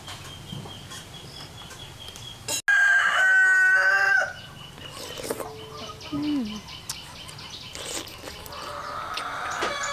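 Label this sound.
rooster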